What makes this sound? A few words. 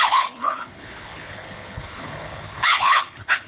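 dog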